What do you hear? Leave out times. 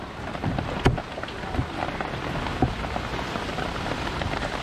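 A large knife chopping through a skipjack tuna onto a wooden chopping block.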